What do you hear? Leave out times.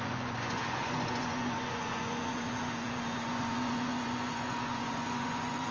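Grapple truck's engine running steadily to drive its hydraulic loader.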